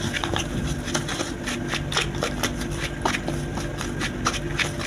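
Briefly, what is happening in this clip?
Plastic spoon stirring a thick, wet herbal paste in a plastic bowl, scraping and tapping the sides in a quick, irregular run of small clicks.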